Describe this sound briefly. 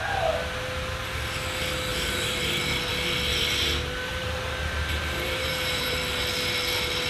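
Steady machine noise.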